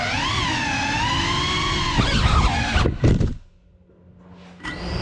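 GEPRC Cinelog35 FPV cinewhoop drone, its motors and ducted propellers whining with pitch that rises and falls with the throttle. About two and a half seconds in it crashes with a few quick knocks and the motors cut out, leaving it nearly silent for about a second. Then the motors spin up again and run at a steady idle whine.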